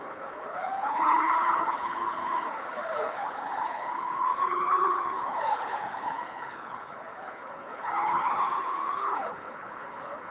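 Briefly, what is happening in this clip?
Eachine Wizard X220 racing quadcopter flying on a 4S battery: its four brushless motors and three-blade 5-inch props whine, the pitch swooping up and down with repeated bursts of throttle.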